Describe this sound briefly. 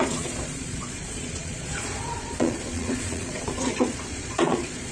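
A metal spatula scrapes and clatters against a metal pan as chicken curry is stirred and fried in its spice paste, with a steady sizzle underneath.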